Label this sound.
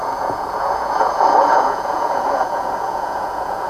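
radio static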